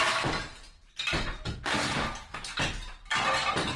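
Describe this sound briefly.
A plaster ceiling with red clay blocks being smashed down.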